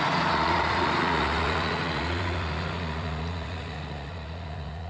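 Kiha 54 diesel railcar pulling away, its engine's steady low drone and running noise fading as it leaves.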